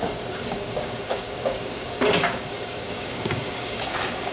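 A utensil scraping and tapping in a stainless steel bowl of sliced apples: a few faint ticks and one louder clatter a little over two seconds in, over a steady low hiss.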